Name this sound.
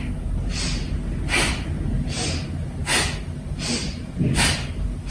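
breathing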